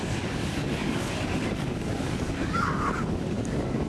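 Wind buffeting the camcorder microphone, a steady low rumbling noise, with a brief faint higher sound about three seconds in.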